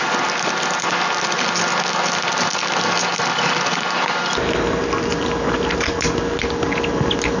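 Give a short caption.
Instant stir-fried ramyeon noodles being eaten, heard as scattered light clicks and soft biting and chewing sounds.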